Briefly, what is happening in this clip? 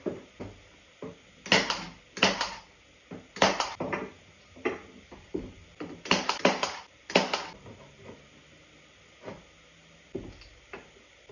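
Cordless nail gun firing nails into wooden trim boards: a long series of sharp shots, some in quick pairs.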